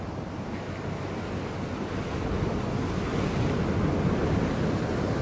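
Sea water washing, with wind buffeting the microphone: a low, steady rushing noise that swells about halfway through and eases a little near the end.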